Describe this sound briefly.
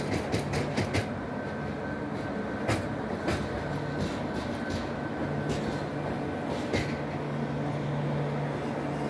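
Double-deck passenger coaches rolling past on the rails: a steady rumble with a low hum that comes and goes, and wheels clicking over rail joints in irregular clusters.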